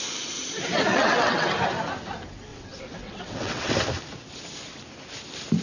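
Studio audience laughter that dies away over about two seconds, then a quiet room with a soft rustle of bedclothes about three and a half seconds in as someone sits up in bed.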